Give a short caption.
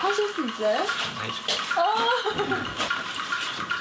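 People talking in short exchanges, with a steady hiss underneath.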